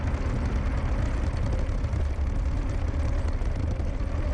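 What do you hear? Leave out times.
Steady mechanical rumble of a 3D-printed RC tank's drive motors and tracks as it drives over grass, picked up by its onboard camera.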